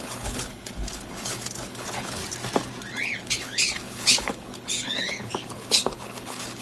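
Paper napkins rustling and crinkling as they are spread around a plastic container, with scattered light clicks of plastic rings being handled and a few short high squeaks near the middle.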